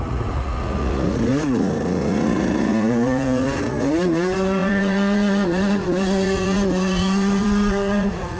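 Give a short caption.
Two-stroke enduro motorcycle engine heard close up from the bike, revving up and down repeatedly as it is ridden through the gears.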